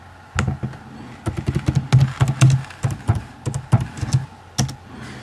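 Typing on a computer keyboard: a run of irregular key clicks lasting about four seconds, stopping about five seconds in.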